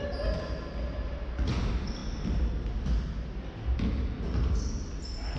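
Basketball game on a wooden hall floor: a basketball bouncing in irregular thuds, mixed with short high sneaker squeaks and running footsteps, in a large echoing hall.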